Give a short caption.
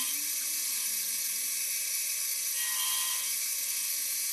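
Harbor Freight mini-mill running steadily.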